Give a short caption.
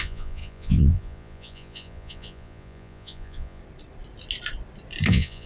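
Small clicks, taps and light knocks of an opened smartphone's plastic frame and parts being handled on a silicone repair mat.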